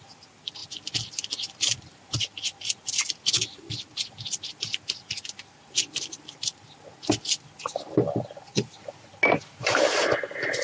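A paintbrush dabbing and scraping over black lace laid on a cardboard jigsaw-puzzle piece, a quick run of short, scratchy strokes. Near the end come a few knocks and a short rustle.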